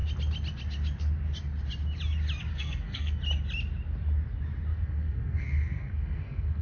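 Birds chirping: a quick run of short, sharply falling notes through the first half, then a fainter call about five and a half seconds in, over a steady low rumble.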